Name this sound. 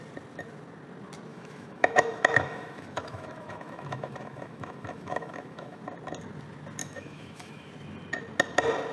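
screwdriver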